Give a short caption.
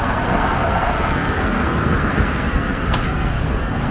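Downtown road traffic passing: steady tyre and engine noise over a low rumble.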